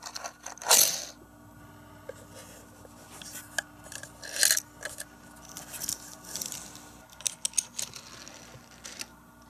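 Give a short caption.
Micro Machines toy cars and plastic playset pieces being handled: irregular light clicks, taps and rattles as the tiny cars roll down plastic ramp track and are pushed into the garage, with a few sharper knocks.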